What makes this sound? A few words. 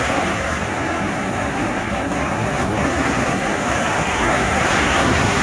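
sea waves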